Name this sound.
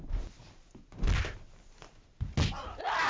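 scuffle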